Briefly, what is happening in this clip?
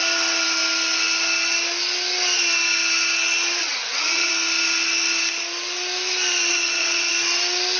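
Electric hand blender mashing boiled potatoes in a pot, its motor running with a steady whine.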